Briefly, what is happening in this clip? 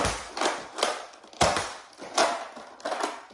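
Nerf Mega DoubleBreach blaster being primed, loaded and fired again and again: several clusters of plastic clacks and snaps from the priming handle, the breech door closing and the plunger firing Mega darts, with short pauses between.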